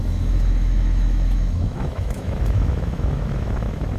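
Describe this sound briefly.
Outdoor air-conditioner condenser unit running, its fan blowing a steady low rumble of moving air.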